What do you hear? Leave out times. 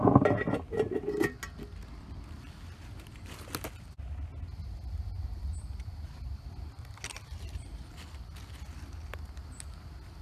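Small twig fire in a titanium firebox being tended.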